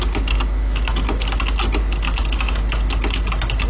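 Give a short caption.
Touch-typing at about 50 words a minute on a WASD Code v2 mechanical keyboard with tactile Cherry MX Clear switches: a rapid run of key clacks, broken by a few brief pauses between bursts.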